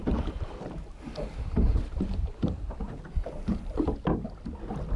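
Wind buffeting the action camera's microphone, with a low rumble and irregular knocks and rubbing as a spinning reel is cranked and the rod worked against a hooked fish.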